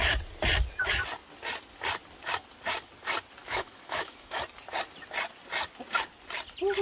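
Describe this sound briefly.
Root being rubbed on a handheld grater.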